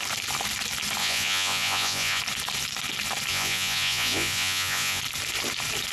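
Cut vegetables frying in hot mustard oil in a metal kadai: a steady, dense crackle of sizzling and spitting oil.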